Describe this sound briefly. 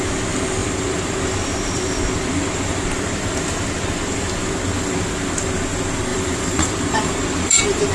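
Thick chocolate rice porridge (champorado) boiling in a pot, its bubbles plopping over a steady low rumble.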